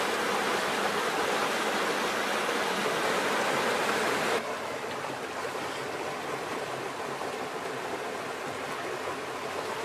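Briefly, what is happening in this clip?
Small rocky stream rushing over boulders in a steady white-water rush.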